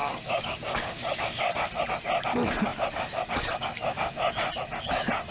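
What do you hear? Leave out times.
A man groaning in pain, with ragged, uneven breaths between the groans.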